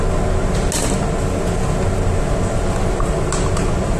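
Steady background hum from a fan, with a sharp plastic crackle about half a second in and two short clicks near the end as a plastic yogurt cup is squeezed over the salad bowl.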